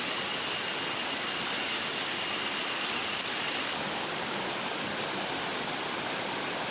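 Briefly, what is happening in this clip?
Mountain stream rushing over rocks.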